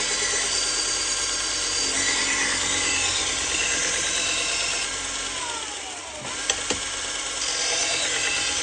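AMK-75 belt knife sharpener running steadily with a 600-grit 3M Trizact belt, a Shun chef's knife blade drawn across it in sharpening passes. About two-thirds through, the tone falls and dips, two sharp clicks follow, and then the steady running sound returns.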